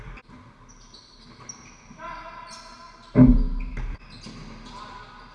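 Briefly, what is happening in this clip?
Basketball game on an indoor court.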